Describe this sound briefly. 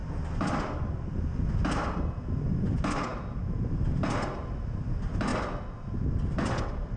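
Diesel pile-driving hammer driving a pile into the wharf.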